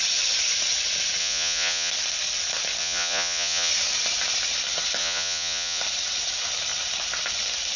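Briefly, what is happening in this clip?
Fish pieces sizzling in hot oil in a non-stick pan.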